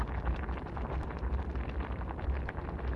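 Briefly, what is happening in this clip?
Wind rumbling on the microphone.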